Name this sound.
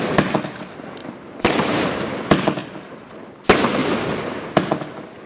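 firework cake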